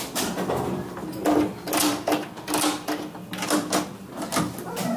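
Metal clicks and knocks of a front door's thumb-turn lock and lever handle being worked as the door is unlocked and opened, several sharp clicks with a louder knock at the end.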